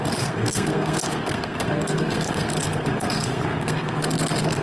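Poker chips clicking as they are handled at the table: light, irregular clicks over a faint steady room hum.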